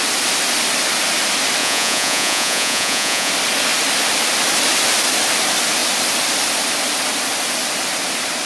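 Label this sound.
ambient noise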